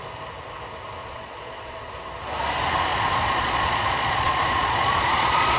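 A 3D-printed ducted fan driven by a brushless motor, throttled up from a servo tester: a steady rushing whine. It jumps louder about two seconds in and then keeps climbing slowly in loudness and pitch.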